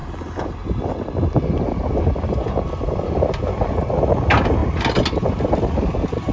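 JCB 3DX backhoe loader's diesel engine running under load as the machine works at a large boulder, with a stream of knocks and scrapes of metal and rock; a sharper, louder clank-and-scrape comes about four and a half seconds in.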